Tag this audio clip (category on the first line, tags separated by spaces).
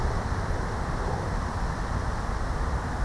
Soundscapes > Nature
alice-holt-forest soundscape natural-soundscape raspberry-pi field-recording phenological-recording meadow nature